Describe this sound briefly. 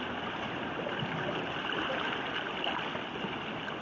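Small sea waves lapping and sloshing against a rocky shore: a steady watery wash.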